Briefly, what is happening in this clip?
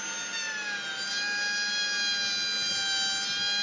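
DeWalt compact router with a bearing-guided straight bit running at speed and flush-trimming a plywood edge against a template.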